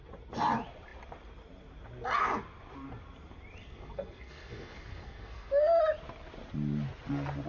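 Water splashing twice as a baby macaque swims, then a short, high monkey squeal that rises and falls; a low, steady voice sounds near the end.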